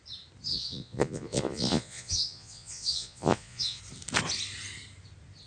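Eurasian blackbird on the ground giving short high chirps, about two a second, with a few sharp knocks and thumps of handling in between.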